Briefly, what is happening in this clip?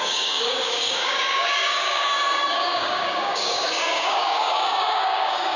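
Basketball game in a sports hall: a ball bouncing on the wooden court amid shouted calls from players and the crowd, echoing in the large hall.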